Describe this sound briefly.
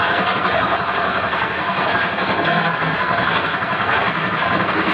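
Belt-driven brick crusher running loudly and steadily, its crushing chamber clattering as it breaks brick into fragments.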